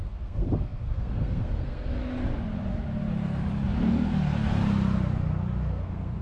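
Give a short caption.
Cars passing on a residential street.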